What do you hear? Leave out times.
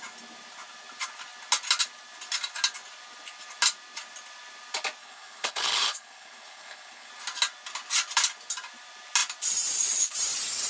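Steel steam pipe bends being filed and scraped by hand to prep them for welding: irregular rasping strokes with pauses between them.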